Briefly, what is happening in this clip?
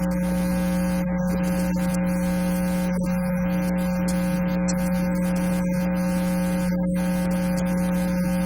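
Steady electrical mains hum, a buzzy drone that does not change.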